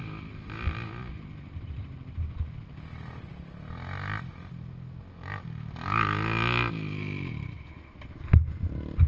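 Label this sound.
dirt bike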